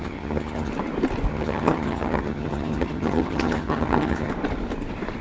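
Mondraker Crafty electric mountain bike rolling down a rocky singletrack: tyres crunching over loose stones, with frequent irregular clicks and knocks as the wheels hit rocks.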